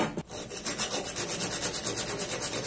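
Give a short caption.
Knife blade being worked by hand against an abrasive, rubbing and rasping.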